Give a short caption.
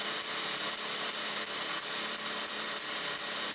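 Home-built 16-inch Van de Graaff generator running, its motor and belt giving a steady whir with a hum.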